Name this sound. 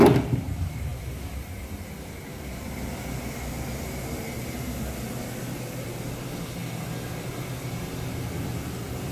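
hiss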